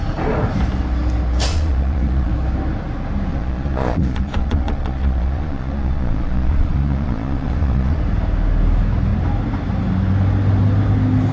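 KiHa 350 diesel railcar's engine idling, with a short hiss of air and a quick run of clicks about four seconds in; near the end the engine note rises and strengthens as the railcar pulls away.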